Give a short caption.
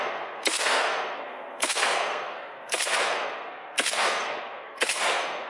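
AK-pattern rifle fired semi-automatically, ten shots in all.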